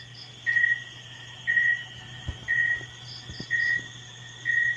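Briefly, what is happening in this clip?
Insect chirping.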